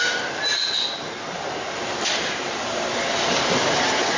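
Train moving on the rails, with steady wheel-and-rail noise and brief high-pitched wheel squeals at the start and again about a second in.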